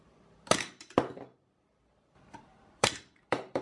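Hard plastic surprise egg being pried open: sharp plastic clicks and snaps, two about a second in and three more near the end, as the shell's halves unlatch and come apart.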